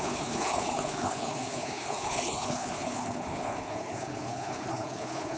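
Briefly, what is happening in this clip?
A field of crate-engine dirt late model race cars at racing speed, their V8 engines blending into one steady, loud drone that swells and eases slightly as the pack goes by.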